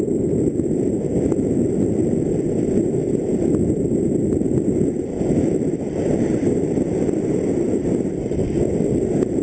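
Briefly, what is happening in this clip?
Wind buffeting a helmet-mounted camera's microphone at speed, over the rumble of mountain-bike tyres rolling down a loose gravel trail, with a few small clicks of stones and bike rattle.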